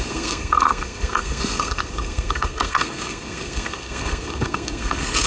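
A low thump, then scattered sharp clicks and knocks as the blade guard is fitted back onto the blades of a hand ice auger.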